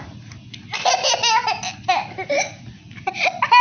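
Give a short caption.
A toddler laughing hard in repeated high-pitched bursts with short pauses between them.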